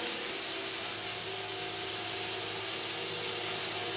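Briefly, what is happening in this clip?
Biplane's propeller engine droning steadily overhead, several held tones under an even hiss.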